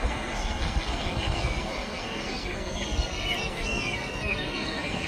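Small birds chirping, a string of short notes that rise and fall, over wind rumbling on the microphone.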